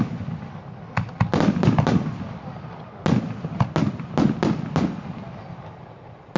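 Fireworks display: a rapid barrage of aerial shells bursting, more than a dozen sharp bangs in irregular clusters, each trailing off in echo. A single bang comes near the end.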